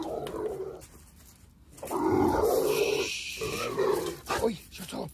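A Rottweiler growling and grumbling excitedly in greeting, in three rough bouts, with a short rustling hiss about three seconds in.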